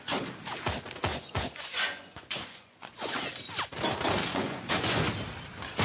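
Sustained rapid gunfire from several guns in a shootout, with a short lull about two and a half seconds in, then denser fire and a loud bang near the end.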